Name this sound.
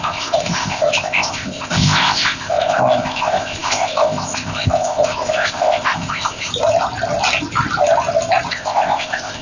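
bath water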